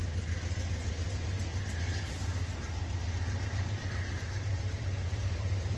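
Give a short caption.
Amtrak passenger train rolling past close by: a diesel locomotive's low engine rumble and the cars' wheels running over the rails.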